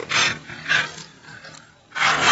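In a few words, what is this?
scraping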